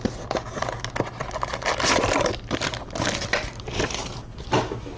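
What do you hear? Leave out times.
Clear plastic shrink-wrap crinkling and tearing as it is pulled off a cardboard box of trading cards, with the box and its packs handled. A few sharp knocks stand out.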